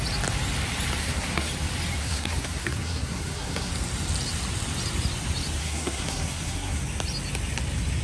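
Heavy rain, with large drops tapping irregularly on a nearby surface over a steady low rumble.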